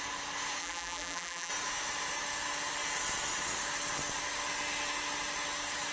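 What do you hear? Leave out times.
Handheld rotary tool grinding wood out of the tang area of a wooden rifle stock, relieving it to make room for glass bedding.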